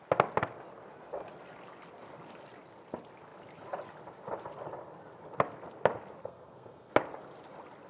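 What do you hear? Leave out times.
Distant fireworks display: irregular sharp bangs of shells bursting, some in quick pairs or clusters, with a faint crackle between them.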